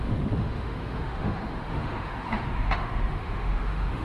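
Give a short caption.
City street traffic: vehicles driving past with a steady rumble of engines and tyres.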